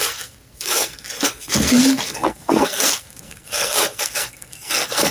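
Packaging being handled and unwrapped: uneven bursts of crinkling and rustling, some brief and some lasting about a second.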